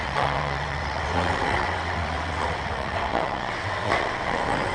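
Radio-controlled 2WD buggies racing on an indoor dirt track: continuous motor and tyre noise over a steady low hum, with a few sharp knocks.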